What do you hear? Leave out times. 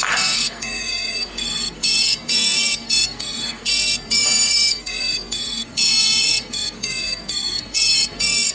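Piezo buzzer driven by an Arduino, beeping out a quick series of high-pitched notes that change in pitch and length, like a simple tune, with short gaps between them.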